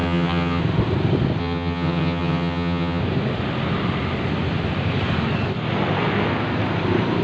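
Busy road traffic passing close by: car and motorcycle engines running and tyre noise in a steady wash, with wind buffeting the microphone.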